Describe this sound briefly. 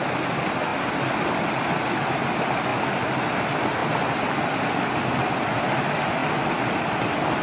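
Water of a shallow rocky stream rushing steadily over small rapids.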